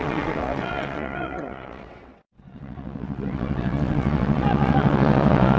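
Stadium crowd noise of many overlapping voices. It fades to silence about two and a half seconds in, then fades back up into a louder sound that pulses in a steady rhythm.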